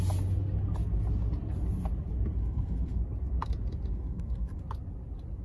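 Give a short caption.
Low, steady engine and tyre rumble heard inside a vehicle's cabin as it drives slowly over a snow-covered lane, with a few faint clicks.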